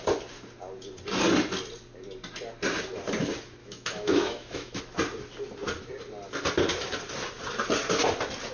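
Irregular knocks and clatter of objects being handled on a table, the loudest about four seconds in, over a steady low electrical hum.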